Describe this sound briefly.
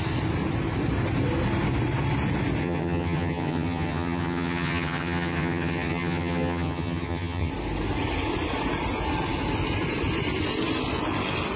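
Street traffic, with small motor scooters and motorbikes riding past close by.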